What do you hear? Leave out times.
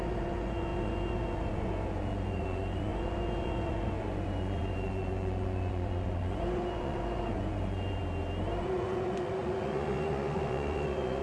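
Bobcat 435 mini excavator's diesel engine running steadily while the arm and boom are worked, its pitch dipping briefly now and then as the machine moves. The hydraulics are working again after a new drive coupler for the main hydraulic pump.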